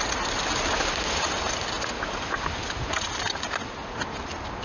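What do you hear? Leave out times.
A thin metal rod stirring and scraping a melting mix of asphaltum, rosin and wax in a small stainless steel pan, giving scattered light clicks and ticks against the metal.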